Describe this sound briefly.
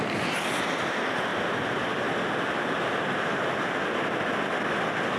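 Strong wind over a rough sea with waves breaking on the shore, as a steady rushing noise.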